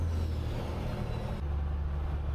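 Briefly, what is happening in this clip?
Semi truck's diesel engine heard from inside the cab, running under load as the truck drives, its drone changing pitch several times as it pulls and shifts.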